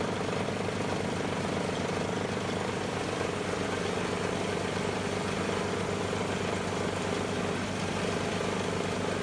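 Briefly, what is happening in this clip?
Craftsman 24-inch MTD snow blower's engine running steadily. The owner believes the brass auger gear in its gearbox is stripped, so the engine runs without driving the augers.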